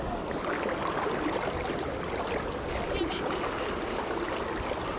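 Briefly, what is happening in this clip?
Fast river current rushing and gurgling steadily around a wading angler.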